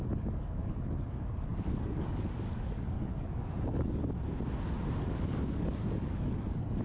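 Wind buffeting the microphone of a camera on a moving car, a steady low rumble mixed with road noise.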